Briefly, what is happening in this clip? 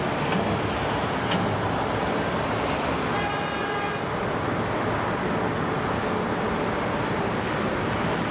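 Steady motor traffic noise.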